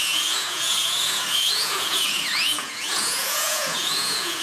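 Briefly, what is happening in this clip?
Slot car on a 2NASTE prototype chassis running laps on a wooden track: its small electric motor whines high, the pitch rising and falling over and over as the car speeds up and slows through the turns, over a steady hiss.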